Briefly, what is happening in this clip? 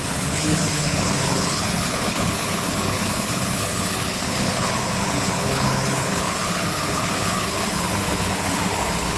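Air-powered double-action sander fitted with sandpaper, running on a truck's body panels to sand them before painting; its whine wavers up and down in pitch over a steady hum.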